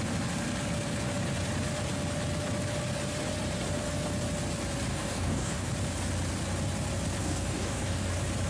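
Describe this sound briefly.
Tractor engine running steadily under load as a tractor-mounted rotary ditcher's spinning disc cuts through the ditch and throws out soil: a constant heavy drone with a faint wavering tone and no distinct knocks.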